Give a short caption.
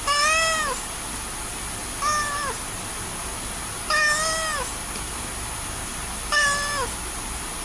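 A domestic cat meowing again and again.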